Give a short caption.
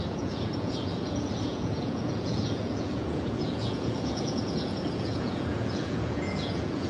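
Many small birds chirping in a continuous flurry of short, high calls over a steady low background hum.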